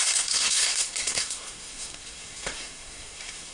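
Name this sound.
card pack wrapper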